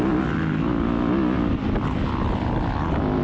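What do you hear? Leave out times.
Yamaha YZ250F's 250 cc four-stroke single-cylinder engine racing on a motocross track.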